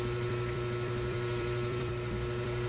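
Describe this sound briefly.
A steady low mechanical hum.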